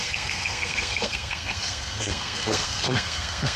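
Long-tailed macaques making short calls that slide steeply down in pitch, several in the second half, with a quick run of high chirps in the first second and a half.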